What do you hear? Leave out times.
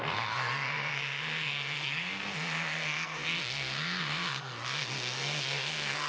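Hillclimb motorcycle engine at full throttle on a dirt climb.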